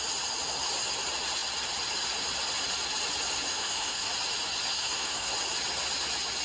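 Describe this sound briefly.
Sandblasting: a loud, steady hiss of compressed air and abrasive rushing from a blast nozzle.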